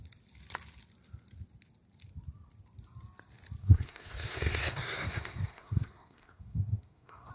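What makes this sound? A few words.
footsteps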